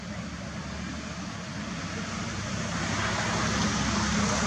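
Engine noise of a passing motor vehicle, a low steady hum under a wide rushing noise, growing steadily louder as it approaches.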